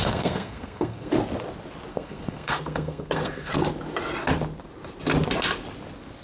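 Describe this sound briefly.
Octbox fishing umbrella's metal pole and fittings clinking and knocking as the umbrella is handled, slotted into an upright post and opened.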